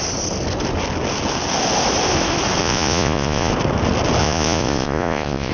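Wind rushing over the microphone of a camera on a moving vehicle, a steady roar with road noise underneath.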